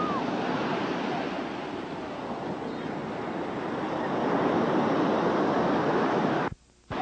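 Ocean surf breaking and washing up the beach, a steady rushing hiss. The sound drops out completely for about half a second near the end.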